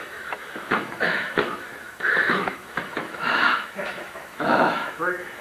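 Sparring in boxing gloves: a run of sharp, forceful exhaled breaths and grunts, with a few short slaps of gloves landing, and a brief voiced grunt near the end.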